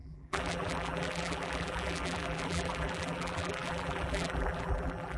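A steady, even hiss of noise, like static or rushing air, cuts in abruptly about half a second in and holds level, starting to fade near the end.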